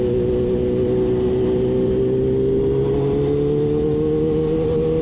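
Kawasaki Ninja H2's supercharged inline-four engine running under way at a steady pitch, then rising slowly as the bike gathers speed, over low wind and road rumble.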